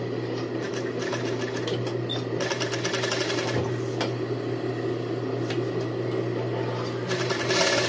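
Industrial sewing machine with a tape-binder attachment stitching binding tape onto the edge of a swimsuit piece, running in short runs of rapid stitching with brief stops as the fabric is guided. A steady hum sits underneath throughout, and the last run near the end is the loudest.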